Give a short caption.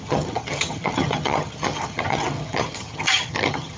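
Irregular small metal clicks, taps and knocks as handbrake mounting bolts and nuts are fitted by hand up under a car's dashboard.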